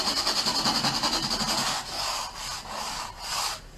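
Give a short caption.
Palette knife scraping and spreading oil paint across a canvas in several strokes.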